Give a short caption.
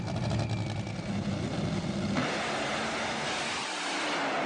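Top Fuel dragsters' supercharged, nitromethane-burning V8 engines running at the starting line.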